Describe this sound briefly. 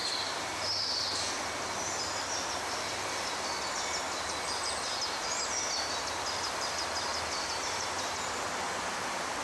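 Steady background ambience, an even noise with no speech.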